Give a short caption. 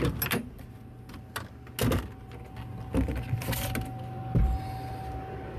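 Handling noise of entering a camper: the entry door being worked and a series of sharp knocks and thuds as someone steps up inside.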